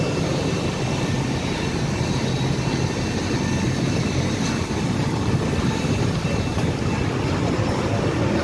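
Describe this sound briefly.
Steady rushing hum of a cruise ship's deck machinery and ventilation.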